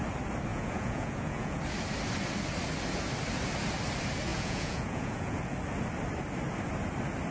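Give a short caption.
Steady rushing of a fast, muddy flash-flood river in full spate.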